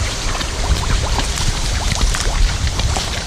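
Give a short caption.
A dog wading through shallow water, its legs sloshing and splashing with many small irregular splashes.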